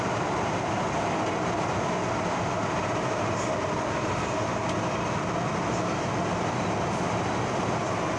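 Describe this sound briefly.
Interior running noise of an MTR Tsuen Wan Line M-Train, a Metro-Cammell electric multiple unit, travelling through a tunnel. It is a loud, steady rush and rumble of wheels and air with a few faint light ticks.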